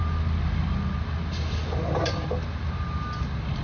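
Tractor engine running steadily, with a few faint short high beeps and a single click about two seconds in.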